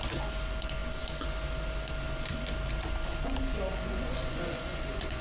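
Keystrokes on a computer keyboard: scattered, irregular single clicks over a faint steady hum.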